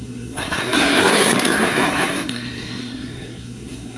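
Folding pocketknife blade slitting the packing tape along the seam of a cardboard shipping box. The cut starts about half a second in and lasts about two seconds.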